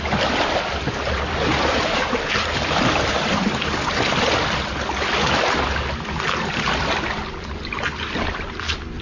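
Small waves lapping and splashing irregularly at the water's edge and against an inflatable boat's hull, over a low rumble of wind on the microphone.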